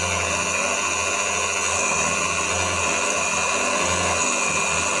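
Dremel rotary tool in a drill-press stand running steadily at just over 3000 RPM with a 2 mm bit, drilling slowly into a metal clutch part under a gentle feed: a steady motor whine over a low hum.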